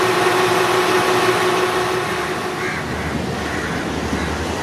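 Train running: a steady mechanical hum with a few held tones that fade out about three seconds in, leaving an even rushing noise.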